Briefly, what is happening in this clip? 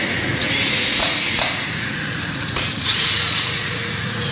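Electric hand drill drilling out the rivets of a heavy truck's drum brake shoe. The motor pitch rises and falls in several runs as the bit bites into each rivet.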